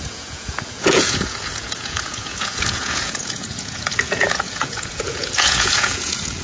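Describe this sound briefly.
Food sizzling in a pan with a utensil stirring and scraping and a few sharp clicks and knocks.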